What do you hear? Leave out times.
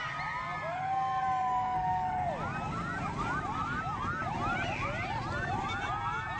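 Ambulance siren in a fast yelp.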